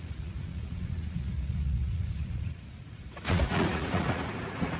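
Thunderstorm: a low rumble of thunder over a steady hiss of rain, then a sudden, loud crack of a lightning strike about three seconds in, followed by more rain and rumble.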